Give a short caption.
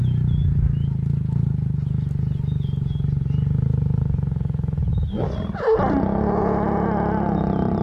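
A pair of African lions growling while mating: a low, pulsing rumble of a growl.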